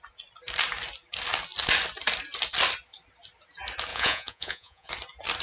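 Trading-card pack wrappers being torn open and crinkled in several short bursts, with a sharp click about one and a half seconds in.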